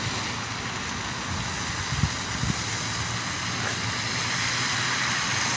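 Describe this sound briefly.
A LiAZ-5292 city bus pulling in to the stop over steady street traffic.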